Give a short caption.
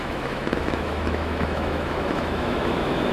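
A vehicle coming up on a wet city street.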